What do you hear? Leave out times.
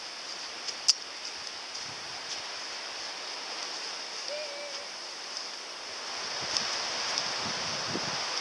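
Footsteps crunching and scuffing on a leaf-strewn dirt path, irregular, with a few sharper snaps.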